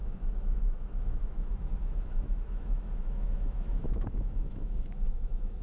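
Steady low rumble of a car's engine and tyres heard from inside the cabin while driving. A brief wavering sound comes about three and a half seconds in.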